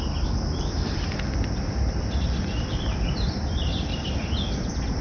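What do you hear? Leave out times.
Steady outdoor insect chorus.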